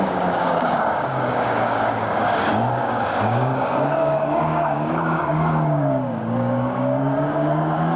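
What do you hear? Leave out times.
Moskvich 412 rally car's four-cylinder engine revving hard, its pitch climbing and dropping again and again with throttle lifts and gear changes as the car drives the stage.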